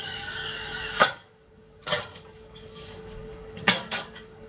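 Toyo oil-fed glass cutter scoring a 12 mm glass sheet along a straightedge: an even scratching hiss for about a second, ending in a sharp click. A few separate sharp clicks and knocks follow.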